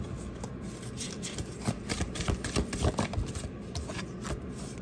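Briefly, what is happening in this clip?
Tarot cards being handled and dealt onto a table.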